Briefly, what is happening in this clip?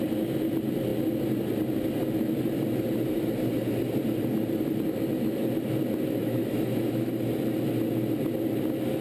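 Steady, unchanging drone of a T-38 Talon jet in flight: its twin General Electric J85 turbojets and the rush of air, with a few constant hum tones in it.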